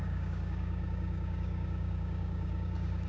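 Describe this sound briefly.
Utility vehicle's engine idling steadily, heard from inside its cab.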